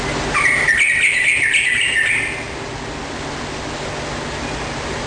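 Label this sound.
bulbul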